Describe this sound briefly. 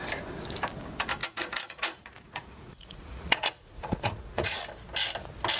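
Hitachi C12FDH miter saw being lifted and set onto the metal mounting brackets of a DeWalt DWX723 miter saw stand. It makes an irregular string of metal clicks, clanks and knocks as the saw is fitted and seated.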